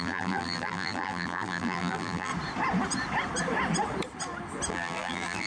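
Plains zebras barking: a rapid series of short, yelping calls, several a second, with a few sharp clicks in the second half.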